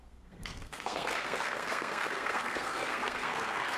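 Audience applauding, starting about a second in after a short low thump, then holding steady.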